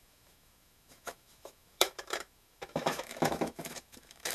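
Handling noise from a plastic RC transmitter being moved over its box and foam packing: scattered clicks at first, then a run of knocks and rustles in the second half.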